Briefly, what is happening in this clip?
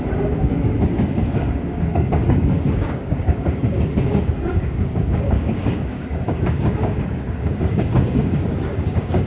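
Freight train of covered hopper wagons rolling past close by.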